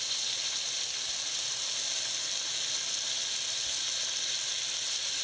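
Chicken and breadfruit pieces sizzling steadily in a hot pan of fried onions and spices as coconut milk is ladled in.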